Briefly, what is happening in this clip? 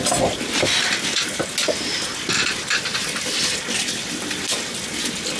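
Food being stirred in a pot or pan: irregular clinks and scrapes of a utensil against the metal, over a low sizzling hiss.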